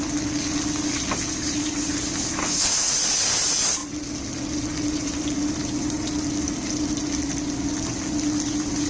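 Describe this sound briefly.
Hot oil sizzling in a pan as garlic cloves and green chillies fry for a dal tadka, stirred with a metal spoon.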